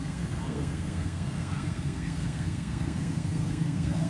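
A steady low rumble, such as a motor or traffic makes, with a few faint short chirps scattered over it.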